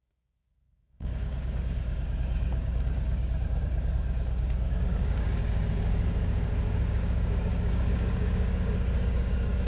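Harley-Davidson Ultra Classic's 107 cubic inch Milwaukee-Eight V-twin running with a steady low rumble, coming in about a second in.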